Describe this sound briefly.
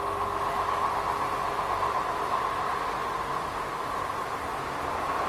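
Steady running rumble and hiss of a light-rail car heard from inside the passenger cabin.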